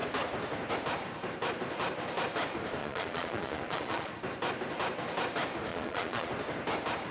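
Sample-chopped remix beat: short bursts of noise cut from a metro recording, repeated in a fast, even rhythm of about four a second.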